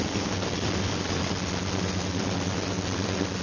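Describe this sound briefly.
Ultrasonic cleaning tank running with a glass jar standing in its bath: a steady hum with a hiss of cavitating, streaming water and a thin high whine.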